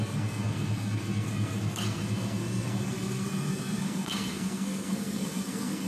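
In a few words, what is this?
barbell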